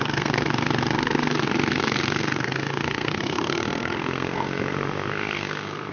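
Honda CRF110F pit bikes' small air-cooled four-stroke single-cylinder engines running as the bikes ride off down a dirt track, fading steadily into the distance.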